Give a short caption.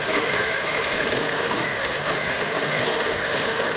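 Handheld electric mixer switched on and running steadily, its beaters whirring through a batter of creamed butter, sugar and egg in a stainless steel bowl.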